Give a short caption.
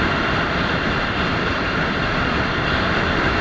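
Steady wind rush over the microphone of an action camera riding along on a moving bicycle, with no break or change in level.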